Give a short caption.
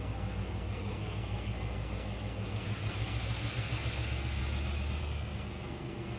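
Diesel-hauled passenger train pulling out, heard from inside a carriage.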